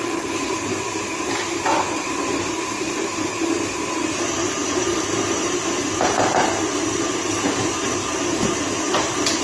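Stand mixer running steadily as it beats butter and sugar, with a few light clatters of containers being handled on the counter about two seconds and six seconds in.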